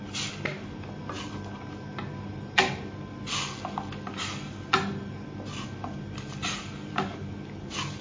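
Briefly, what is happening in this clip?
Wooden spatula stirring thick tomato sauce in a stainless steel pot, mixing in tomato paste.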